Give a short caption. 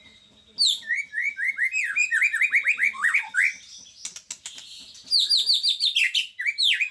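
White-rumped shama singing continuously: loud, varied whistled phrases, including a run of evenly spaced repeated notes, fast series of sliding notes and high rapid trills, with short pauses between phrases.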